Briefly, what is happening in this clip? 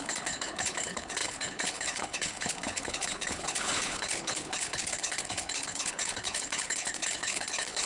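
Steel cleaver chopping hard-candy rods on a stainless-steel table.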